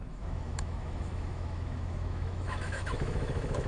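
Motorcycle engine running steadily under way, a low drone with road noise. About three seconds in the sound changes to a steadier, higher hum.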